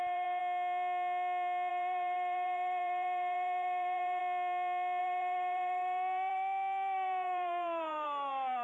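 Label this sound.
commentator voice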